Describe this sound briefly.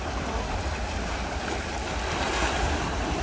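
Sea surf washing against the shore rocks, with wind rumbling on the microphone.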